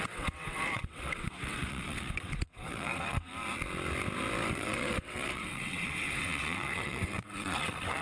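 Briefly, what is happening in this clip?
Motocross dirt bike engine at racing speed, revving up and dropping off again and again as the rider works the throttle around the track, with a few momentary gaps in the sound.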